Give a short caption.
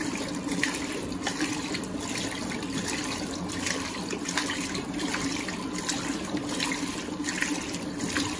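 Electrolux Turbo AquaJet LTA15 washing machine running its AquaJet water jets during the rinse, spraying recirculated water onto the laundry: continuous splashing and pouring water over a steady low hum, with frequent small splashes.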